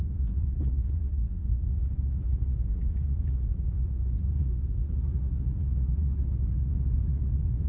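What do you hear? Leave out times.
Volvo FH 460 truck on the move: its diesel engine and the road give a steady low rumble.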